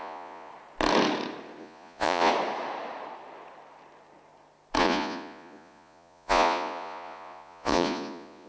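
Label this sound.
fireworks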